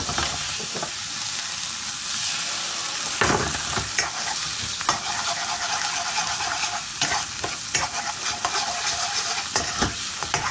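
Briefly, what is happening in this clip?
Vegetables sizzling in a hot wok over a gas flame, with a metal ladle scraping and knocking against the wok as they are stir-fried. The steady sizzle is broken by frequent short scrapes and clinks.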